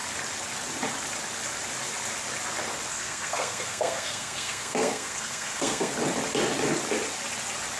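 Thick tomato sambal with boiled eggs simmering in a wok while the gravy reduces. Its bubbles pop now and then, most sharply about five seconds in and in a short cluster just after, over a steady faint hiss.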